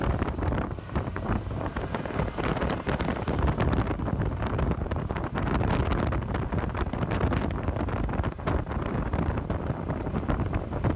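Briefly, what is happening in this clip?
Kawasaki Versys 1000's inline-four engine under way, mixed with wind buffeting on the microphone.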